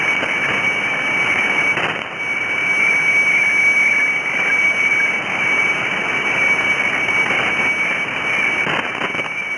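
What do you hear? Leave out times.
Shortwave radiofax weather-chart signal from Bangkok's HSW64 station on 7395 kHz, received in single sideband: a steady high tone (the fax's white-level tone) over heavy static hiss. The signal briefly fades a few times.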